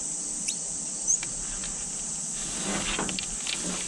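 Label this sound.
antenna mast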